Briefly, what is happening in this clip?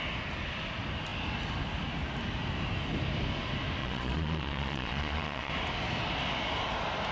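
Airbus A319 jet engines running as the airliner rolls slowly along the runway.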